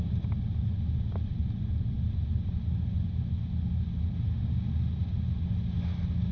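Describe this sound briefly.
Steady low rumble of a car driving on a paved road, heard from inside the cabin: engine and tyre noise.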